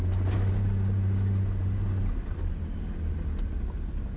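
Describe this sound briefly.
Nissan Patrol Y60 engine running steadily on an off-road trail.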